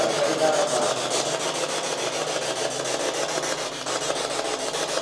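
Steady rasping static-like hiss, with a few brief faint pitched fragments in the first second that the investigators take for a child's voice.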